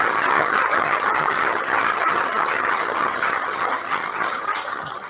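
Audience applauding: steady dense clapping that dies away near the end.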